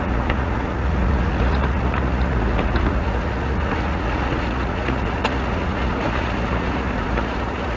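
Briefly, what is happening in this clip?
Car driving: a steady low engine hum over road noise.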